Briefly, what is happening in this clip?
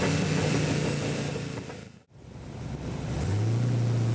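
Twin-turbocharged 427 cubic-inch LSX V8 on a chassis dyno, picked up by a microphone just above the pair of 78 mm turbos. It runs at low speed.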